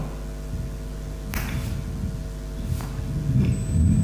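Two sharp clicks about a second and a half apart, the first louder, over quiet room tone with a steady electrical hum; a faint high-pitched whine sets in near the end.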